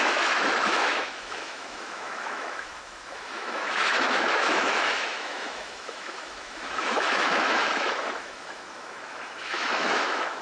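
Small waves washing onto a sandy beach: four swells of surf about three seconds apart, the first two the loudest and the later ones fainter.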